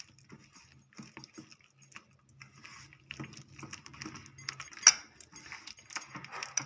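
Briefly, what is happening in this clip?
A hand mixing a wet marinade of egg, corn flour, curd and spices in a stainless steel bowl: faint, irregular wet stirring with small clinks against the bowl.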